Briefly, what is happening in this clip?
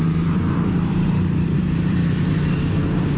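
Road traffic at a level crossing: motorcycles and cars running past, with a steady engine drone.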